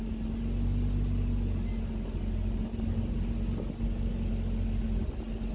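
Steady low mechanical rumble with a constant hum, from a large engine running close by; it eases slightly about five seconds in.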